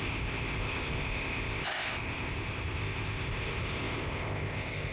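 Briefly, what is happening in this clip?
Farm tractor engine running under load as its front-end loader pushes a combine header along a trailer deck.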